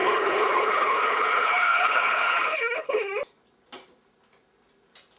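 A person's loud, drawn-out crying wail of about three seconds, breaking into a short wavering sob at the end. A few faint clicks follow.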